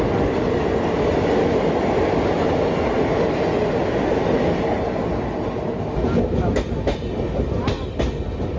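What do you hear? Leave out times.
A parcel train passes close alongside the moving express on the next track, a loud steady rush of wheels on rail.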